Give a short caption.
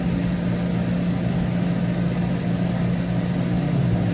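Steady machine hum: a constant low tone under an even hiss, unchanging throughout.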